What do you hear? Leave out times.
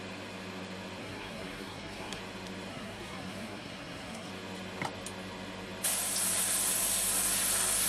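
Airbrush spraying paint.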